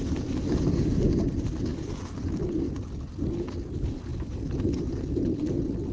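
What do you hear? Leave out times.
Mountain bike rolling along a dirt forest singletrack, heard from the rider's body-mounted action camera: a continuous rumble of tyres on the trail and wind buffeting the microphone, with light clicks and rattles from the bike.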